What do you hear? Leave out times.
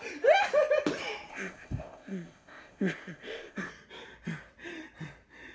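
A person laughing hard.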